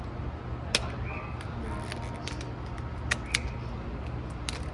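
Rubber bands being stretched over a watermelon and let go, giving several sharp, irregular snaps against the rind over a steady low hum.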